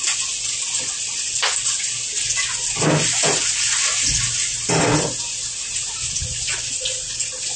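Kitchenware being handled: two knocks about three seconds in and a louder clatter about five seconds in, over a faint steady hiss.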